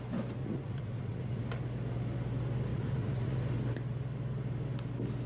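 Steady low machine hum in a workshop, with a few faint clicks as needle-nose pliers trim a plastic chainsaw oil tube.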